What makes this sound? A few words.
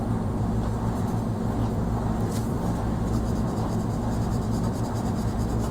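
colored pencil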